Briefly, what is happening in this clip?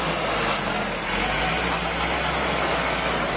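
Preet 6049 tractor's diesel engine running at steady revs while the tractor is bogged down in deep mud.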